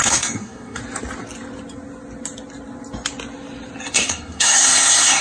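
DeWalt cordless drill-driver driving screws into the cover of an aerobic septic air pump. It runs in two short bursts: a rapid rattling one near the start, and another about four and a half seconds in with a click just before it.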